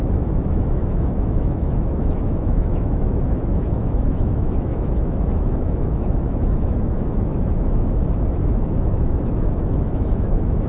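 A steady, deep rumbling noise with no rhythm and no rise or fall.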